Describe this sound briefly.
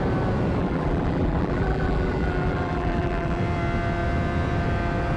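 Honda CBR600RR inline-four engine running at a steady high pitch under way, with wind noise.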